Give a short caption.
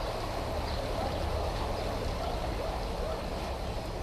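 A small shallow stream rushing steadily over stones.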